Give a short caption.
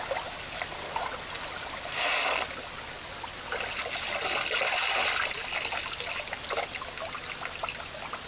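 African elephant sloshing in a shallow waterhole as it rises from lying in the water, water splashing and running off its body in two spells, with one brief louder splash between them.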